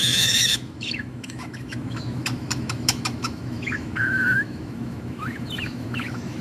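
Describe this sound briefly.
Female budgerigar singing: a continuous run of chirps, warbles and rapid clicking chatter.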